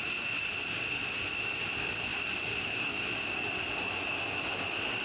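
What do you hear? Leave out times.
F-15 Eagle fighter jets' twin turbofan engines running at taxi power: a steady high turbine whine with two held high tones over a rushing jet noise, unchanging throughout.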